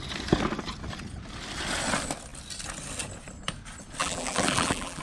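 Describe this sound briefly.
Rusty scrap metal clinking and scraping as pieces are shifted on a concrete path, with scattered knocks and footsteps.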